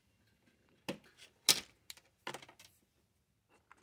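Plastic model parts being handled: four or so short clicks and taps as sheet-plastic pieces knock against each other and the board, the loudest near the middle.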